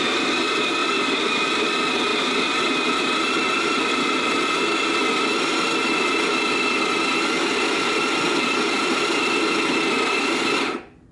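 Bodum Bistro electric conical burr grinder running on its timer and grinding oily coffee beans at a fine espresso setting: a steady motor whine over the grinding, which cuts off near the end.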